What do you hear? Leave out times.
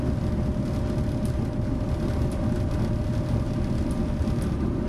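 SeaBus passenger ferry's diesel engines running steadily under way: a loud, constant rumble with a steady hum.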